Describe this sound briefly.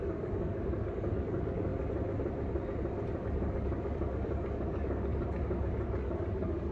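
Steady drone of ferry diesel engines running at a river ferry terminal, with indistinct voices in the background.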